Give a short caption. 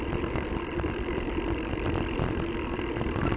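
Wind rushing over the microphone of a body-mounted camera while riding a bicycle along a paved street, a rumbling buffet with tyre-on-asphalt noise and a steady low hum under it.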